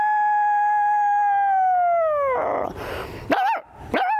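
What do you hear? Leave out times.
A woman imitating a dog's howl with her own voice.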